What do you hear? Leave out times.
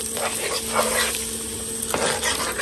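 Spoon stirring curry sauce in a cooking pot, with scattered scrapes and clinks against the pot and a faint sizzle.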